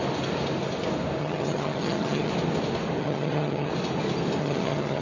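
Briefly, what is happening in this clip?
Paper window patching machine running steadily, its rollers and cutting cylinder feeding paper blanks and pasting film windows, giving a continuous mechanical clatter.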